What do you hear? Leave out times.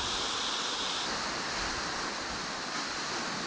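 A vertical plunge waterfall about 30 m high, its water falling down a near-vertical rock wall and breaking into spray: a steady rushing of water.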